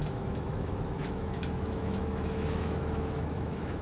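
Steady low background hum with a few faint scattered clicks.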